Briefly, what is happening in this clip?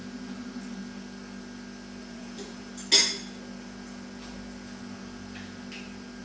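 Cutlery clinking against plates during a meal, with a few sharp clinks.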